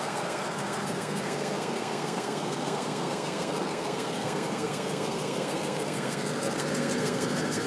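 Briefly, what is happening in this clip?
Single-cylinder horizontal model steam engine running steadily on steam.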